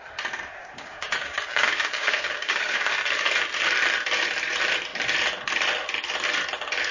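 Marbles rolling and clattering down a plastic marble run's tubes, ladder tracks and funnels: a rapid patter of clicks and rattles that thickens about one and a half seconds in and thins out near the end.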